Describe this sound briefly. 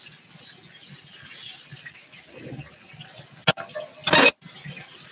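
A sharp click.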